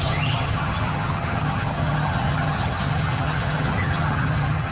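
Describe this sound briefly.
Outdoor ambience: a steady high insect drone.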